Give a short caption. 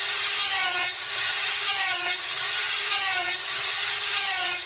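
Bosch 500 router spinning steadily with its bit cutting into hardwood, under the CNC's stepper motors driving the trapezoidal lead screws.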